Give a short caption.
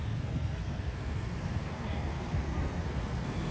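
City street traffic noise: a steady low rumble of road traffic.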